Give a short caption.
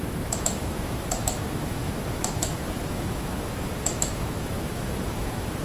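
Computer mouse clicking: about six short pairs of clicks at irregular intervals, over a steady faint hiss.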